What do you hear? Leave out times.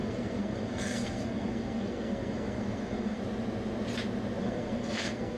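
Steady electrical hum during TIG welding at about 80 amps, with a few short sharp ticks.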